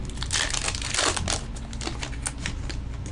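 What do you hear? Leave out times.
Foil wrapper of a trading-card pack being torn open and crinkled.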